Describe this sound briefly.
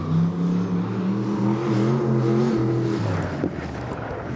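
Sprint car's V8 racing engine revving, its pitch rising and falling several times as the throttle is worked on and off.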